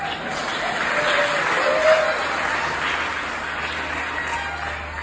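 Audience applauding, starting suddenly and slowly fading; a violin comes back in near the end.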